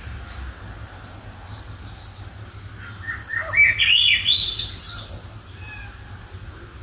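Raven calling: a quick run of short notes that climbs in pitch, about three and a half seconds in, with a few faint single notes around it, over a steady low rumble.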